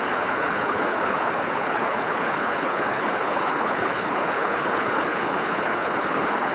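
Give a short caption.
Shallow river babbling over rocks and stones, a steady, even rush of running water with no breaks.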